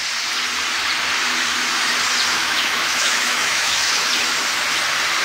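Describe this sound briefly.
Steady outdoor ambience: an even high hiss with a few faint, short chirps scattered through it.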